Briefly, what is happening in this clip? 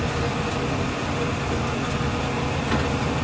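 Electric fan running with a steady hum.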